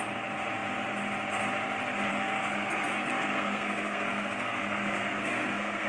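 Steady hum from a running motor or appliance over an even hiss, unchanging throughout, with a few faint light clicks on top.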